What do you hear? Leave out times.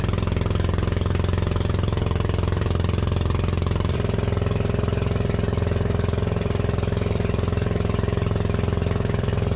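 Motorized fishing boat's (bangka's) engine running steadily under way, its pitch shifting slightly a few times.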